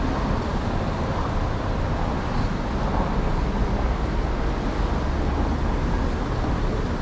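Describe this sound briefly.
Steady road traffic: cars passing with a continuous low rumble and no breaks.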